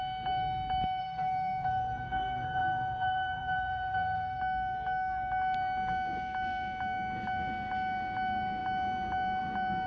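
Railroad level-crossing warning bell striking about twice a second, each strike ringing into the next as one steady high tone, sounding while the barrier is down for an approaching train. A low rumble of vehicles sits underneath.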